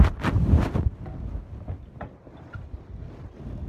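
Cloth rubbing and rustling against the phone's microphone as the phone is tucked into clothing. It is loud and scraping for about the first second, then quieter and muffled.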